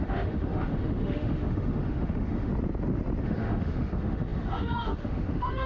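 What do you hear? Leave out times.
Road and engine noise inside a moving Dodge car, a dense steady low rumble.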